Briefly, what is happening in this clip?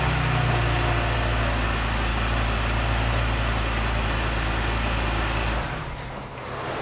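BMW M54 straight-six idling steadily in a 2001 Z3, started just after an oil change so that the new oil circulates before the level is checked.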